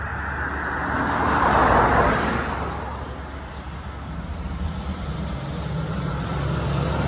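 Road traffic: a car passes by, its tyre and engine noise swelling to a peak about two seconds in and fading, then another vehicle approaches, growing louder near the end, over a steady low hum.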